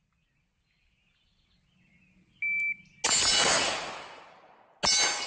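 Shot timer beep, then two gunshots about two seconds apart, each with a long echoing tail. The shots come from a rifle-to-pistol transition drill with a KAC SR-15 Mod 2 carbine and a Glock 19.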